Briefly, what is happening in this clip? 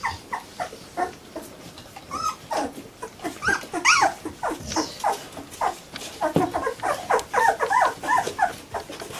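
Two-week-old Labrador retriever puppies whimpering and squeaking, many short high calls coming in clusters.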